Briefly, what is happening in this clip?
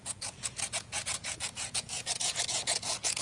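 Small plastic glue-puller tab rubbed by hand back and forth on a sanding disc, scuffing its smooth face so hot glue will grip.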